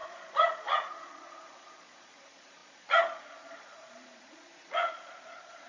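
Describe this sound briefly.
A dog barking.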